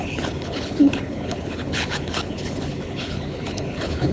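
Foam toy glider parts rubbing and scraping softly as a wing piece is worked into the slot in the foam fuselage by hand, with faint rustles and one brief louder sound about a second in.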